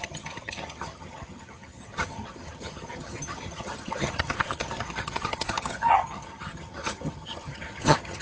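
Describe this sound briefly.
Dogs panting while a puppy digs in dry dirt.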